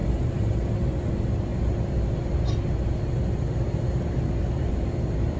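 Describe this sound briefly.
Steady low background rumble of a home kitchen.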